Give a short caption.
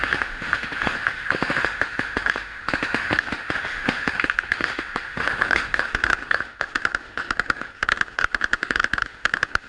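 Gunfire in rapid bursts of sharp cracks.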